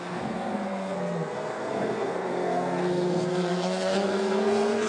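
Sports car engines on a race track as cars go past: one engine's note falls away in the first second and a half, then another engine's note rises steadily and grows louder as that car accelerates.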